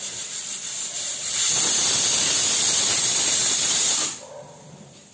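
Pressure cooker whistling: a loud hiss of steam blasting out of its weight valve, starting under one and a half seconds in, lasting about two and a half seconds and cutting off sharply. Before it there is the steady sizzle of whole spices frying in hot oil. This is the cooker's second whistle.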